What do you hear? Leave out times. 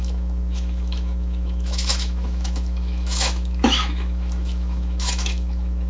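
Two people slurping and chewing noodles, with forks tapping and scraping against plastic bowls, in short irregular bursts.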